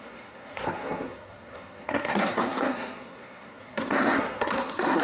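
Kitchenware being handled: bowls and utensils clinking and clattering in separate bouts. There is a faint knock about a second in, a run of clinks around two to three seconds, and the loudest clatter near the end.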